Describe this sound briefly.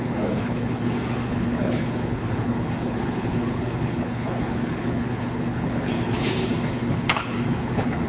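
Gym room tone.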